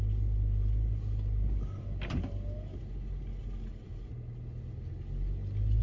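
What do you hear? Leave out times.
Off-road 4x4's engine running at low revs, its note swelling and easing a couple of times as it works along a muddy track, with a few single sharp knocks.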